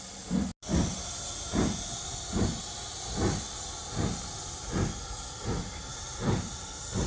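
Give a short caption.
LMS Stanier Mogul 2-6-0 steam locomotive No. 13268 pulling away.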